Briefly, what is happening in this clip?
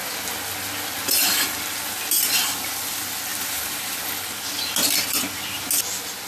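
Chopped vegetables and spices frying in a wok with a steady sizzle, while a metal spatula stirs them. The spatula knocks and scrapes against the pan several times.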